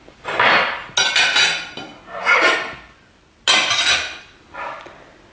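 Metal cutlery clinking and scraping against a white dinner plate as a fork and knife are picked up and laid on it. There are about five short clatters, some with a brief metallic ring.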